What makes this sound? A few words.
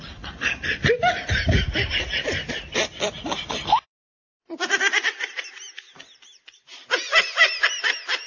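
laughter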